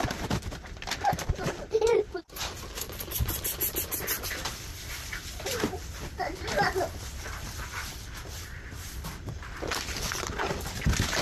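Kitchen counter being wiped down and small items handled, with scattered light knocks and scrapes. A few brief voice sounds can be heard in the background.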